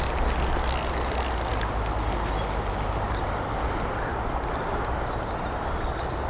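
Steady rush of a shallow river flowing over stones, with a low rumble underneath and scattered sharp light ticks. A brief high buzz sounds in the first couple of seconds.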